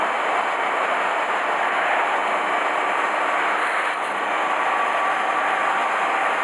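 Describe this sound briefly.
Motorcycle riding at a steady pace, heard from an onboard camera: a constant rush of wind and engine noise with no clear revving or gear changes.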